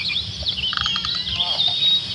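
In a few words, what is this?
frog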